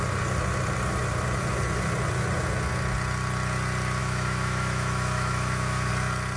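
Petrol-engine inflator fan running steadily at full speed, an even engine drone under the rush of air from its blades. It is blowing cold air into a hot-air balloon envelope during cold inflation.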